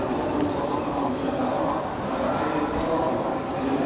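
Dense crowd noise: the voices of a huge crowd of demonstrators, blended into a loud, steady din.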